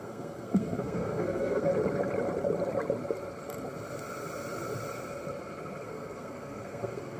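Underwater recording of a scuba diver's exhaled bubbles gurgling and crackling for about three seconds, starting about half a second in, then a quieter steady hiss of water.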